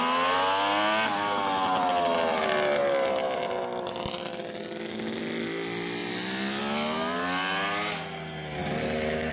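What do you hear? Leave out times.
Kawasaki two-stroke triple engine in a KV75 minibike being ridden hard, revving up and easing off again and again, its pitch climbing and falling with each run.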